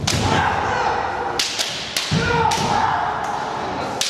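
Kendo sparring: bamboo shinai clack and strike armour in several sharp cracks, the fighters stamp on the wooden floor and let out long drawn kiai shouts.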